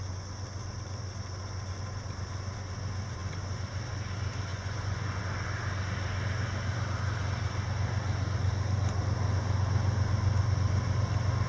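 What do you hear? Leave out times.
Diesel-electric freight locomotives led by a GE ES44AH approaching.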